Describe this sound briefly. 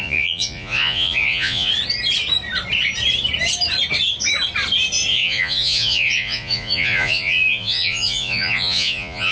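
Caged songbirds, including oriental magpie-robins, singing and chattering without a break: a dense overlapping mix of quick whistles, trills and harsh calls.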